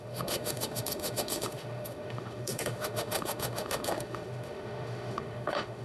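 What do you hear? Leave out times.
Close-up handling of computer parts with small tools: a string of sharp clicks and taps as a precision screwdriver, metal heatsink plates and a memory module are worked on a mat.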